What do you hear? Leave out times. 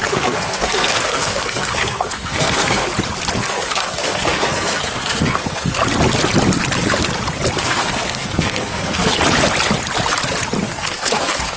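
Wind buffeting the microphone, with small waves lapping against an inflatable boat's pontoons, in an uneven, gusting rush.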